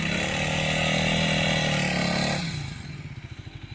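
Motorcycle engine revved and held at high revs for about two and a half seconds, then dropping back to a pulsing idle.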